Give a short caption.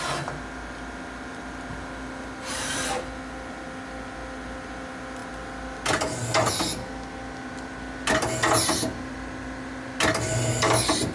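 Daewoo Lynx 200A CNC lathe running with a steady machine hum while its 12-station turret indexes.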